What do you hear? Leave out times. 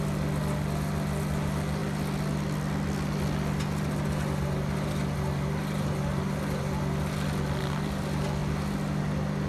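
Hydraulic mini stump grinder attachment grinding a tree stump, driven by the carrier machine's engine, which runs steadily under load with a low drone. A few faint ticks sound through it.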